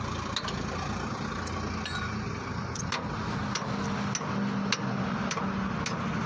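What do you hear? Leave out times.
An engine idling steadily.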